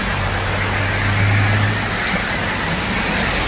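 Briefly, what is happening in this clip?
Road traffic noise: cars passing, with a steady low engine hum.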